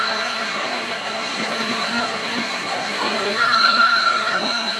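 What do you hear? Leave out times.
Small bench lathe running while a parting tool is fed slowly into a spinning brass cutlass bearing: a steady mechanical hum with a steady high whine.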